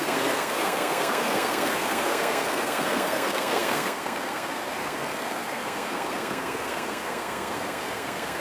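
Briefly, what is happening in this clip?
Fast mountain stream rushing over rocks in white-water rapids.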